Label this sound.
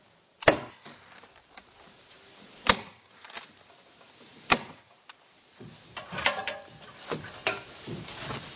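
hammering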